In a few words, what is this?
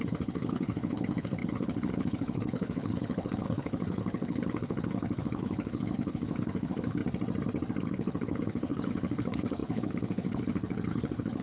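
engine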